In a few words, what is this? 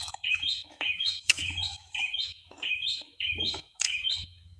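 chewing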